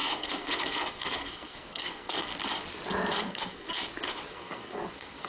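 Cat scratching and digging in granular litter in a plastic litter tray: quick, irregular gritty scrapes for about four seconds, then fainter and sparser.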